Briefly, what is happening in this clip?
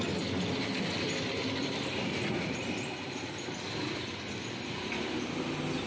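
Passing vehicle noise.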